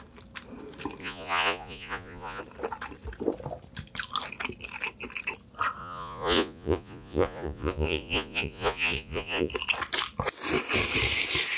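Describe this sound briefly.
Close-miked eating sounds of black bean noodles and spicy stir-fried baby octopus: wet chewing and lip smacking throughout.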